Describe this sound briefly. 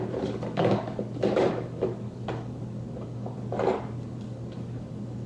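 Scattered light knocks and rustles of plastic toy animals being handled and knocked together while the next one is picked out, over a steady low hum.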